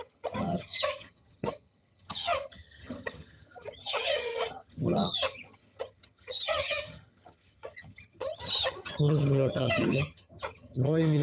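Captive purple swamphens calling, several loud separate calls spaced a second or two apart, mixed with a man's voice.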